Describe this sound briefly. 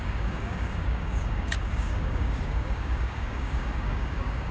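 Steady low rumble of outdoor background noise.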